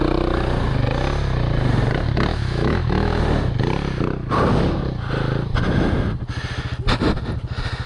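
Big single-cylinder dirt bike engine pulling under load as the bike is ridden into and up a rut, with knocks and scrapes from the bike. About five and a half seconds in, the engine note drops to slow, even firing pulses, and there is a sharp knock soon after.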